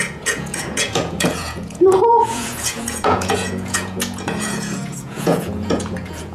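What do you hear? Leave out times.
Metal spoon and fork clinking and scraping against ceramic plates as two people eat noodles.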